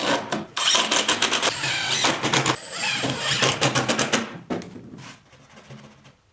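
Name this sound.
power tools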